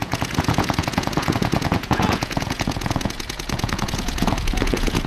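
Paintball markers firing in rapid, overlapping strings of shots during a match, making a dense, continuous crackle of pops.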